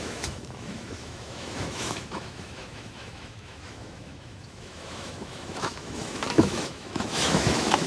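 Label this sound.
clothing rustle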